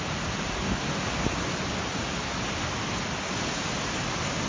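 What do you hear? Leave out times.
Ocean surf churning and breaking against rocky ledges and cliffs.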